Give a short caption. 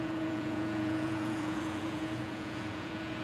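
United Airlines Boeing 777 taxiing on its jet engines at idle. It is a steady whine over a rumble.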